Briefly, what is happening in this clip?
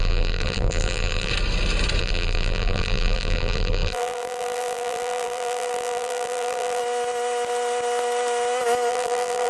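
Stick-welding arc crackling as a 7018 rod burns along the edge of a steel plate, over a steady hum.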